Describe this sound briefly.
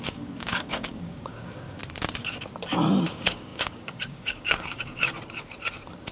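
Hand scraper scratching at the metal thermostat mounting surface of a MerCruiser 5.0 V8, mixed with the rustle of a rag packed into the opening. The scraping and rustling come in short, irregular strokes.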